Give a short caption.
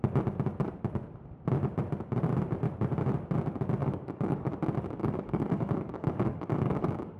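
Fireworks grand finale: aerial shells bursting one after another with sharp bangs and crackle.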